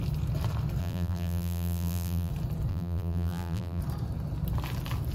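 A serving spoon scooping chicken pot pie with biscuit topping out of a slow-cooker crock into a bowl: faint soft scraping and wet squishing with small clicks, over a steady low hum.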